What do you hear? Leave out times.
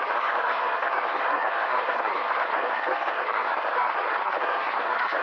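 Small stream rushing over stones in a little cascade: a steady, unbroken babble of running water.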